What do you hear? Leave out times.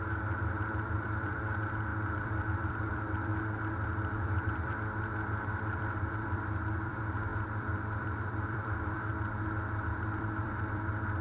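Airboat engine and propeller running steadily at cruising speed, loud and unchanging.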